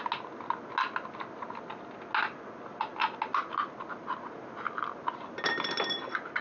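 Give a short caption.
Irregular light plastic clicks and ticks as a precision screwdriver works the tiny screws of a mini RC hovercraft's plastic hull.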